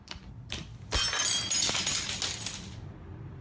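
Glass shattering, hit by a slingshot shot: a couple of faint clicks, then a sharp crash about a second in, followed by shards tinkling and falling for nearly two seconds.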